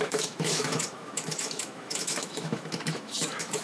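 Irregular light clicks and clatter from wire leads, alligator clips and small tools being handled on a workbench.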